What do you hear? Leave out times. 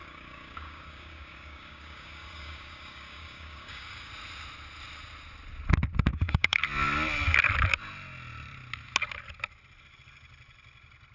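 Off-road trail motorcycle engine running as it is ridden.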